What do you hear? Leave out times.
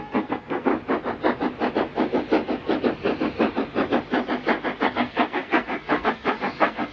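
Steam locomotive working hard as it approaches.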